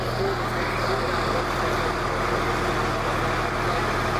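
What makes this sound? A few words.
fire truck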